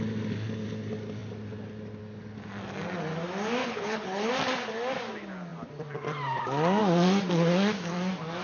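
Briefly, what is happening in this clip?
Turbocharged Nissan SR20 four-cylinder in a Mazda RX-7 FD3S drift car, fitted with an external wastegate screamer pipe.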